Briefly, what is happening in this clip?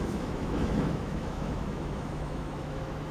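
Microwave oven with its cover removed, running: the high-voltage transformer and magnetron give a steady hum under the noise of the cooling fan.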